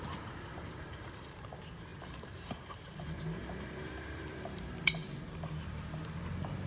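Several cats eating wet food from a plastic tray: soft chewing and lapping with many small clicks against the tray, and one sharp click about four and a half seconds in. A low steady hum comes in about two and a half seconds in.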